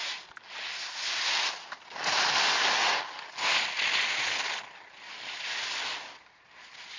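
Slalom skis carving across hard-packed snow, the edges scraping in a hiss that swells with each turn, about one turn a second, loudest in the middle.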